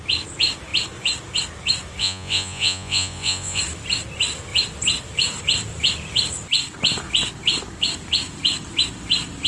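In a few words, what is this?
bird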